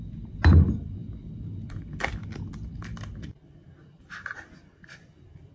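An egg cracked on the rim of a glass bowl: a sharp knock about half a second in, a lighter one about a second and a half later, then a few faint crackles as the shell is pulled apart.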